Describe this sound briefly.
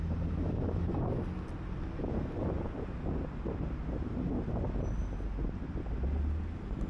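Road traffic: cars driving past with a steady engine and tyre rumble.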